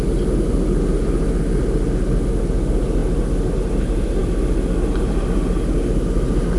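A steady low rumble, even in level throughout, with no rise or fall.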